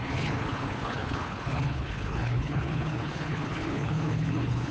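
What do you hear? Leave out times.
Steady road traffic noise from cars on a town street.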